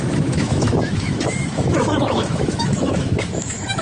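Footsteps on a concrete walkway at a walking pace, about two steps a second, over an outdoor ambience with a low rumble and faint distant calls.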